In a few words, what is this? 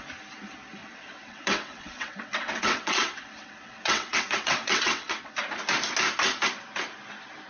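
printer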